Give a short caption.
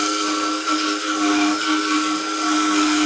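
Pégas 21-inch scroll saw running with a steady hum as its fine fretsaw blade cuts through a thin wooden tree slice.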